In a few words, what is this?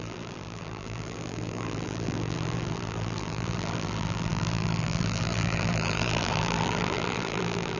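metal gate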